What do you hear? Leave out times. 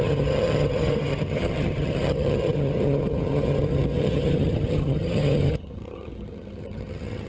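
A small two-stroke moped engine runs at steady road speed with heavy wind rush on the microphone.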